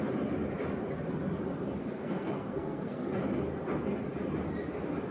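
Metro train running between stations, heard from inside the car: a steady rumble and rush of wheels on the rails, with a few brief clacks.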